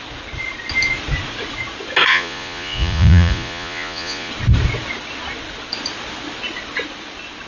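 Several sharp computer mouse clicks, spaced out, with a couple of dull low thumps between them, the second thump the loudest sound.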